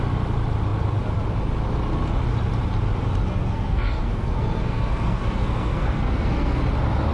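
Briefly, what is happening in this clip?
Riding noise from a Honda Click 125i scooter: its single-cylinder four-stroke engine running steadily at road speed under a constant low rumble of wind buffeting the camera microphone, with a few brief louder swells from passing traffic.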